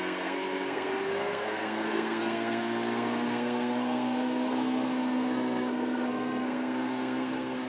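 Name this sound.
motorboat engine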